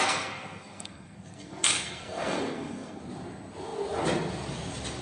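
Knife tool on a CNC flatbed cutting machine's head being raised: a sudden rush of sound just after the start that fades over about a second, a short knock about one and a half seconds in, and a low steady hum from about three and a half seconds in.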